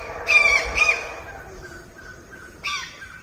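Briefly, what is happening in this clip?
A bird gives short, falling calls over and over.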